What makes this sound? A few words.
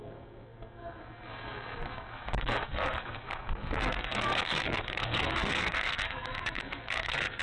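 microphone rubbing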